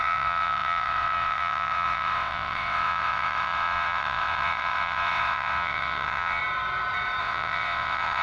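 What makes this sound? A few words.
model train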